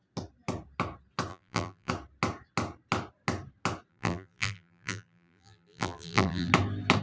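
A hand hammer striking repeatedly at a brick-and-plaster wall, sharp blows at about three a second that start about half a second in and keep an even rhythm.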